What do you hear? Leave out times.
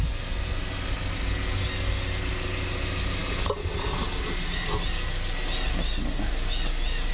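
Outdoor background: a steady low rumble with small birds chirping in short repeated bursts.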